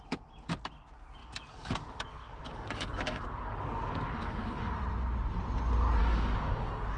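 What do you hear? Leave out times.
Folding aluminium table being put together: its tubular metal legs and frame clicked and knocked into place in a string of short clicks and knocks.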